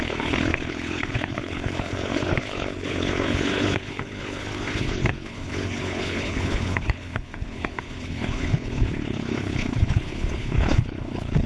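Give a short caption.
2013 Honda Foreman 500 ATV's single-cylinder engine running through its HMF aftermarket exhaust, revving up and down with the throttle as the quad is ridden. Frequent knocks and rattles come from the machine going over rough ground.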